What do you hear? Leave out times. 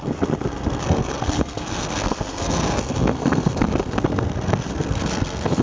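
Aprilia Pegaso 650 Strada's single-cylinder engine running as the motorcycle is ridden, with wind rushing and buffeting over the microphone, surging now and then.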